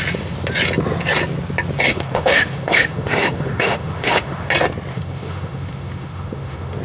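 A wooden spatula scraping roasted wheat rava off a pan into a pot of boiling water: a quick run of about a dozen short scrapes that stops about four and a half seconds in.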